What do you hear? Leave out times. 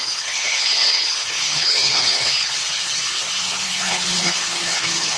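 An angle grinder with a sanding disc working wood, its pitch wavering under load.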